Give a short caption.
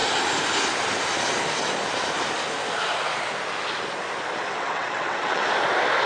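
Boeing 737 jet engines running, a steady loud rushing roar of airliners taking off and landing.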